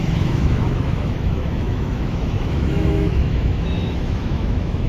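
Steady outdoor rumble of road traffic mixed with the rush of the swollen river's flowing water.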